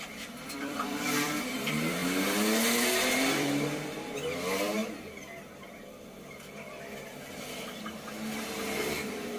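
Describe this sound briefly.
Motor vehicles passing on the road.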